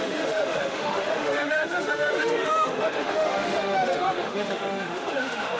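Crowd chatter: many men's voices talking over one another, steady throughout.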